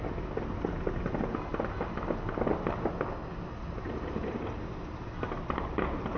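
Fireworks going off in a rapid string of pops and crackles, with a few louder bangs; the sharpest two come near the end.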